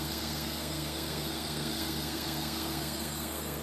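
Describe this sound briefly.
Diesel engine of a Bangladesh Railway intercity train running alongside the platform.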